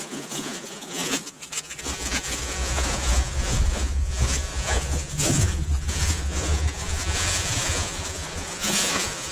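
Plastic bags, wrapping and cardboard rustling and crinkling as rubbish is rummaged through by hand, with sharper crackles now and then. A low, steady droning hum, like an engine running, comes in about one and a half seconds in and fades near the end.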